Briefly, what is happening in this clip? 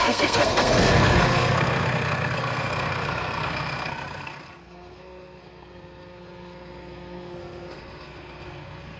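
JCB 3DX backhoe loader's diesel engine running.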